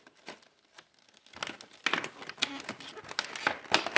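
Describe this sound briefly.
Clear plastic clamshell packaging being pulled open and handled, crinkling and crackling.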